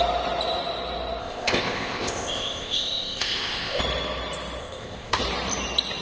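Badminton doubles rally: racket strings striking the shuttlecock about once a second with sharp pings, between squeaks of shoes on the court floor.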